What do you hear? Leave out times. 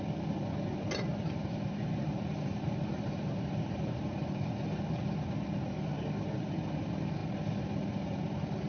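Steady low mechanical hum, like a motor or fan running.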